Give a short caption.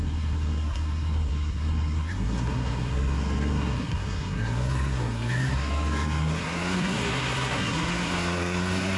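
Side-by-side UTV's three-cylinder engine running steadily.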